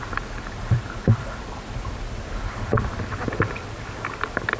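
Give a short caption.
Kayak being paddled inside a sea cave: irregular sharp clicks and knocks of the paddle and water against the hull, sometimes several in quick succession, over a low steady background.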